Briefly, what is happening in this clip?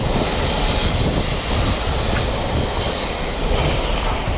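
Wind buffeting the microphone over the steady wash of choppy water around a small boat.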